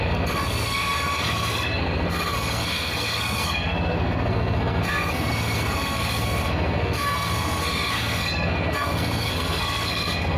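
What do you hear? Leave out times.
Table circular saw ripping waru (sea hibiscus) planks. Under a constant motor hum.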